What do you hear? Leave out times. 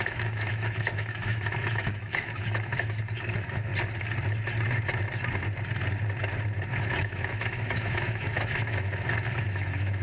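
Engine of a caged off-road race vehicle running steadily, heard from inside the cockpit as a constant low drone, with frequent rattles and knocks from the chassis over rough ground.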